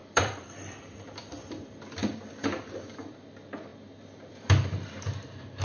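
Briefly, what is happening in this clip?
Irregular plastic clicks and knocks from a toy vacuum cleaner being handled and moved about on a hard countertop. Its hard plastic wheels have no rubber treads.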